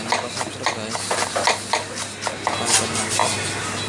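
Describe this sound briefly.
Kitchen knife chopping spring onions on a cutting board.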